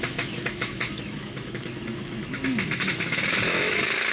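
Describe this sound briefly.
Car driving slowly on a rough village road, heard from inside the cabin: a steady low engine and road rumble with small rattles and clicks.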